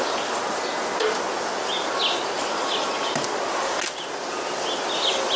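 Three sharp cracks and knocks, the last the loudest, as a metal hive tool pries the lid off a wooden beehive, with honey bees buzzing behind them.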